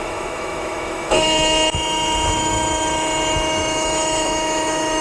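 Hydraulic power unit of a roll bender humming, then about one and a half seconds in stepping up to a louder steady whine as the hydraulic tilt cylinder swings the roll head from upright to flat. There is a small click just after the whine starts.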